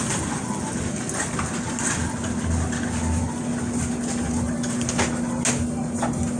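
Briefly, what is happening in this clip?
Indoor shop background: a steady low rumble and hum, with a few sharp clicks and knocks.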